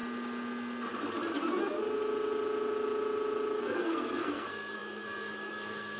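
Wooden-frame 3D printer's stepper motors whining as it prints a spiral-vase column, a steady tone that holds one pitch for about two seconds at a time and then shifts as the moves change.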